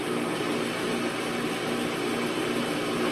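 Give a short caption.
Atlas metal lathe switched on and running steadily.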